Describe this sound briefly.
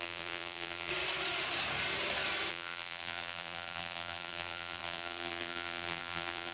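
KATO N-scale model electric trains running on track: a steady rattling clatter of wheels and drive gears.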